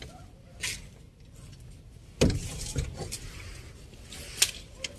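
Aluminium door being handled and opened: a few light clicks and knocks, with a louder thump about two and a half seconds in.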